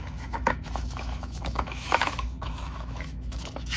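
Light rustling and a few soft clicks as a paper insert sheet is lifted out of an open cardboard game box and handled.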